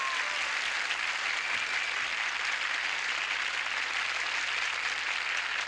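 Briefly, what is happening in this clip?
Studio audience applauding steadily after a comedy punchline.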